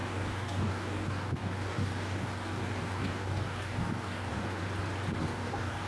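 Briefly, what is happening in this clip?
Reef aquarium's water circulation running.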